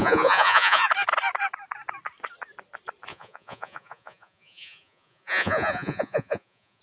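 A man laughing hard: one loud outburst that breaks into rapid, breathy pulses and trails off, then a second, shorter burst of laughter near the end.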